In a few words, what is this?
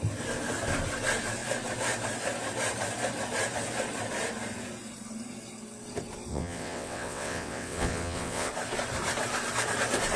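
washing machine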